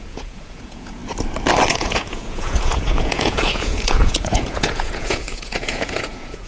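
Irregular rustling and crunching, like things being handled or stepped on close to the microphone, with one sharp click about three and a half seconds in.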